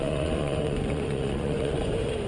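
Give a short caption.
KTM 200 EXC two-stroke single-cylinder engine running under load, its pitch rising and falling as the rider works the throttle and gears.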